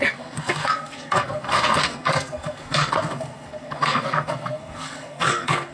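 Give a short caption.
Adjustable wrench clinking and scraping against brass pipe fittings.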